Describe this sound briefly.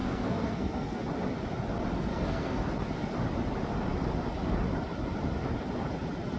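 Heavy typhoon-driven surf breaking over and around rocks, a steady, unbroken rush of churning water and foam.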